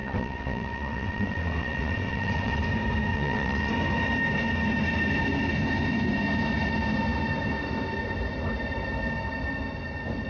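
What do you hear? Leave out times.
Siemens Vectron class 388 electric locomotive running past close by, with low rumble from its wheels and a steady high whine.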